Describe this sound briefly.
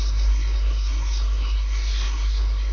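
Steady low electrical hum with a faint hiss above it, unchanging throughout: the recording's background noise.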